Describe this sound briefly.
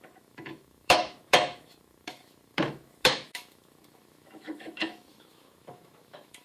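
Hammer blows driving a tight-fitting 3D-printed plastic handle down onto a popcorn scoop's shank clamped in a vise. A few scattered sharp taps come first.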